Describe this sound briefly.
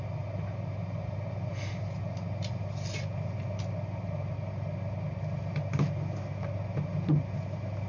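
A steady low room hum, with faint scattered rustles and clicks of a trading card being slid into a rigid plastic top loader.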